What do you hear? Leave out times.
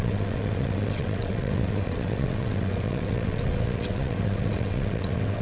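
Steady low hum of a running appliance, with a few faint small clicks and noises from eating noodles with a plastic fork.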